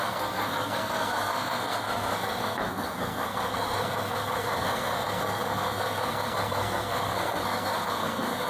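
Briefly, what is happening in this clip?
Plow truck's engine running steadily while the blade is hydraulically angled from side to side, with a few brief dips and knocks along the way.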